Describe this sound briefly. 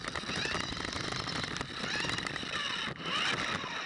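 Small electric motors of a toy RC-car battlebot whining loudly, the pitch rising and falling as it is driven and its weapon spins.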